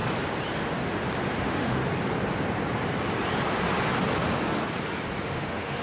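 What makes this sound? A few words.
water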